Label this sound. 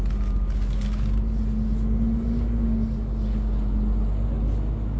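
traffic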